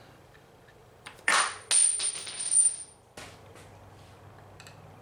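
Small loose steel hardware clattering and ringing against metal for about two seconds, starting about a second in. It goes as a few sharp knocks with a sustained high metallic ring, from the handlebar clamp being taken apart.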